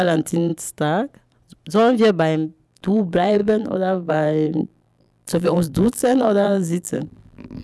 Office of AfricanTide Union, Dortmund - Frauen im Fordergrund....
...Marie talks to Raisa about the importance of International Women’s Day and asks for her experience; Raisa tells what she knows from her native Cameroon where her parents were involved in events for IWD every year...
Dortmund, Germany, 15 February 2018, 12:26